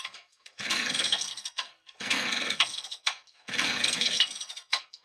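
Husqvarna chainsaw revved in repeated bursts of about a second each, roughly every second and a half, as it cuts with a dull chain.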